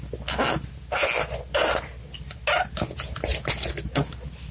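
Cleaning rod pushing an oiled rag through an air rifle's rifled barrel: faint, irregular scraping and rubbing strokes.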